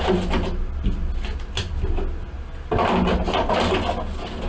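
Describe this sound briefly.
Rustling and knocking of things being handled.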